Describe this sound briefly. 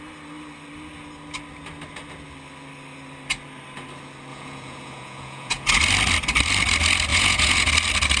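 Hydroplane's engine starting.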